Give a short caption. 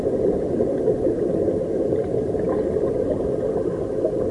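Underwater recording: a steady, muffled bubbling rumble of air streaming out of sea-walk diving helmets and divers' breathing gear, heard through an underwater camera housing.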